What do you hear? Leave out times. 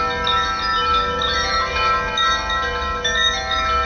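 Wind chimes ringing, many overlapping tones that sustain and blend into one another.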